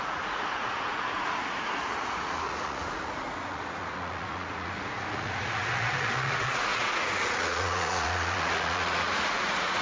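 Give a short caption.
Road traffic on a city street: cars passing.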